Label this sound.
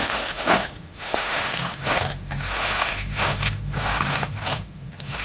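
slime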